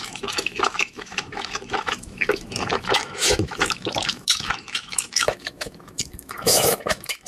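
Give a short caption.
Close-miked wet eating sounds: chewing, lip-smacking and slurping of spoonfuls of rice mixed into spicy stew broth, a quick run of small moist clicks.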